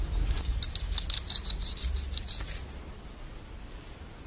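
Rusted steel blade and handle of an old folding knife grating and ticking against each other at the pivot as they are worked by hand: a run of small scratchy clicks about a second in, fading out after.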